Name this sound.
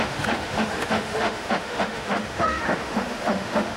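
steam locomotive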